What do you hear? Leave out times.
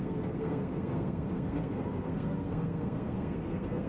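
Airbus A320 jet engines heard from inside the cabin over the wing during the takeoff roll on a wet runway: a loud, steady rush of engine and rolling noise.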